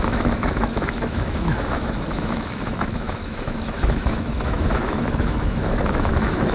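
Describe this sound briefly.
Mountain bike riding down a trail, heard from a camera on the bike or rider: wind buffeting the microphone and the bike rattling and knocking over rough ground.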